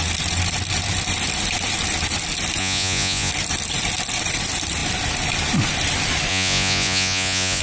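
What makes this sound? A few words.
spillway water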